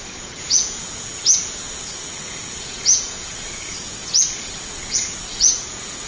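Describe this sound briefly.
A small bird chirping again and again.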